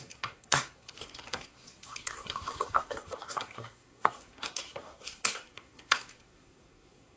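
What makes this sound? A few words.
pouring water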